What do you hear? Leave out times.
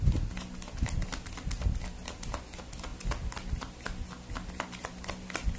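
Deck of tarot cards being shuffled by hand.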